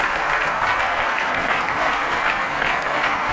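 Large audience applauding steadily, a dense even patter of many hands clapping.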